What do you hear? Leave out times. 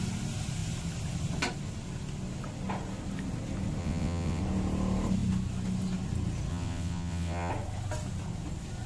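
A steady low mechanical rumble, with a few sharp knocks of a wooden spatula against an aluminium pot as flour is stirred into melted butter for a roux.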